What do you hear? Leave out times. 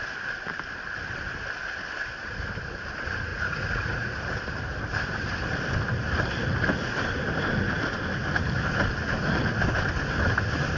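Water rushing and splashing along a windsurf board's hull as it sails, with wind on the microphone.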